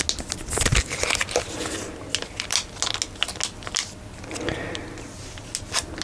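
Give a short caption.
Pokémon booster pack wrapper crinkled and scrunched close to the microphone.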